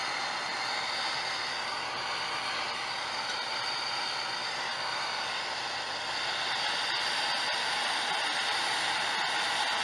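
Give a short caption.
Gas torch flame hissing steadily while it heats a copper refrigerant line joint at an AC condensing unit's service valve for brazing.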